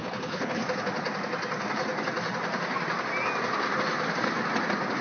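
A 7¼-inch gauge miniature railway train running along the track, heard from its front carriage: a steady rumble and clatter of the small wheels on the rails.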